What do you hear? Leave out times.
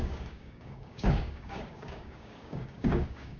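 Sneakers landing on a hardwood floor from jumps, squats and lunges.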